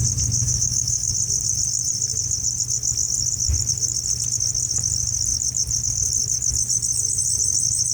Sound effects > Animals
Insects - House Cricket; Many Crickets Chirping, Close Perspective
The sound of a few boxfuls of crickets were recorded at Dennis Sports Shop, where the crickets are sold as fishing bait just outside Toombs Central, GA.